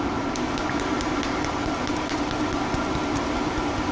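A string of small clicks and taps from hands and fingernails handling a paper planner page, one sharper than the rest a little past halfway, over a steady low room hum.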